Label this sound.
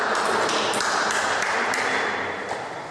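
table tennis ball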